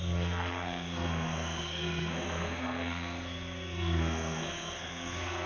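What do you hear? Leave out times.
Electric RC helicopter (Compass Atom 500 on a 6S pack) in flight.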